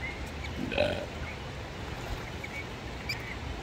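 Australian ringneck (twenty-eight) parrots calling faintly: a few short chirps, with one louder, harsher call about a second in.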